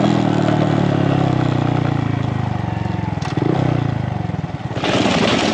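Small single-cylinder motorbike engine running on a closing throttle, its note sinking slowly as the bike slows. About five seconds in comes a short rattling rumble as the wheels cross a cattle grid.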